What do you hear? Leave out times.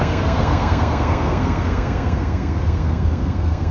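Outdoor traffic noise.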